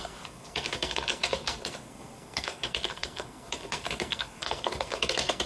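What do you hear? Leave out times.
Quick typing on a computer keyboard: runs of rapid keystrokes broken by short pauses.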